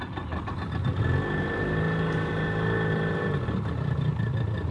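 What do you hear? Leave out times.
Outboard motor on a small open boat running, its pitch rising and falling as the throttle changes.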